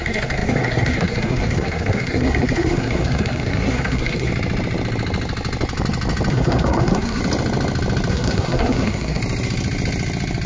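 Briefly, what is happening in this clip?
Fishing boat's engine idling steadily.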